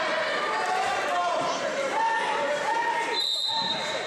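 Wrestling spectators and coaches shouting and cheering over one another, echoing in a gym hall. A short, shrill high-pitched tone cuts through about three and a half seconds in.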